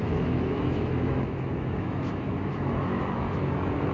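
A moving vehicle's engine and road noise, running steadily.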